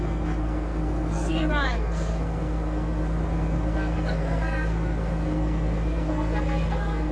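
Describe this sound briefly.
Engine of a small sampan water taxi running steadily under way, a constant low hum.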